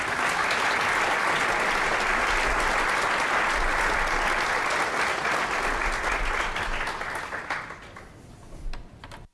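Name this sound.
audience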